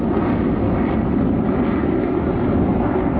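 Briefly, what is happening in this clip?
Dassault Rafale fighter's twin Snecma M88 jet engines in display flight with afterburner lit.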